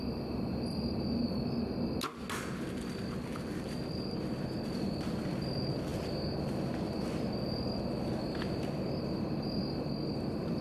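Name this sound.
bow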